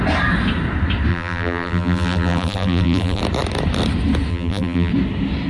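Shin-Keisei electric commuter train pulling slowly along a station platform to stop, heard from inside the car: a steady low rumble with scattered light clicks and scrapes between about two and five seconds in.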